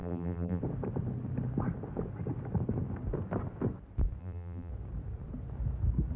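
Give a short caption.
Horse hoofbeats, a fast, dense thudding of a galloping horse, over the steady hum of an old film soundtrack. The hoofbeats change abruptly several times.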